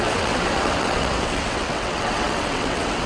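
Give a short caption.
Steady, loud wash of water noise from swimmers splashing through a race in a pool.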